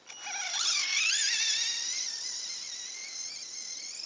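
Electric motor and drivetrain of an Axial Exo Terra RC buggy whining as it accelerates away. The pitch wavers and climbs in the first second, then settles into a steady high whine that slowly fades as the buggy moves off.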